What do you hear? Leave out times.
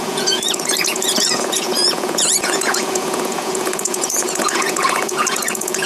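Fresh red chilies being crushed into salt with a pestle in a small bowl to make chili salt.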